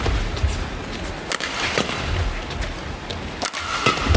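Badminton rackets striking the shuttlecock during a rally: a series of sharp hits, the loudest about one and a half and three and a half seconds in, over a low arena rumble.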